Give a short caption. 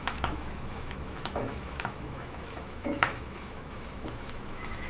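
Wooden spatula stirring and scraping food frying in oil in a nonstick pan.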